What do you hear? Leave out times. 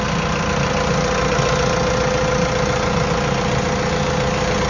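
Forklift engine idling steadily, with a constant whine over a low rumble.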